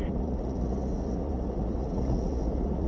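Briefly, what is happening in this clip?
Vehicle engine idling, heard from inside the cabin as a steady low rumble.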